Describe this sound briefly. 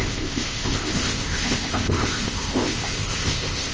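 Sliced pork and asparagus sizzling in a hot frying pan while a slotted spatula stirs and turns them.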